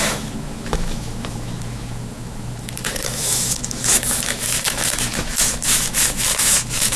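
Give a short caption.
Plastic shrink wrap on a vinyl LP sleeve being slit with a knife blade and pulled apart.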